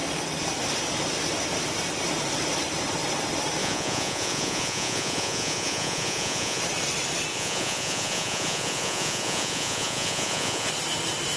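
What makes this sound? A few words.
jet engine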